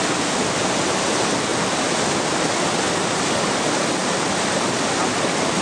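Waterfall pouring into a pool: a loud, steady rush of falling water.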